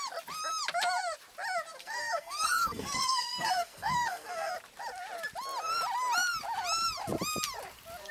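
Husky puppies whining and yipping: a rapid string of short, high cries, each rising and falling in pitch, several a second and often overlapping.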